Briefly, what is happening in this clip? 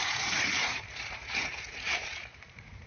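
Sheets of newspaper rustling and crinkling as a baby's hands crumple and pull at them.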